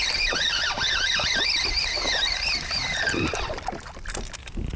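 Spinning reel cranked steadily to bring in a hooked fish. It gives a high whine that wavers up and down with the turns of the handle and fades out about three and a half seconds in, followed by a few faint clicks.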